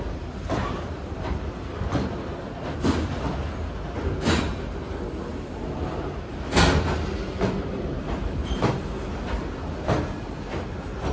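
Goods train of covered hopper wagons rolling past: a steady rumble of wheels on the rails, broken by irregular clanks and knocks, the loudest about six and a half seconds in.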